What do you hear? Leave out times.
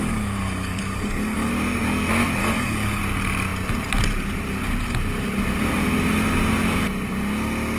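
Can-Am Renegade 800 ATV's V-twin engine running under way on a trail.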